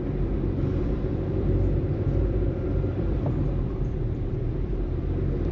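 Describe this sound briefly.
Inside a car cabin while driving slowly: steady low engine and tyre rumble.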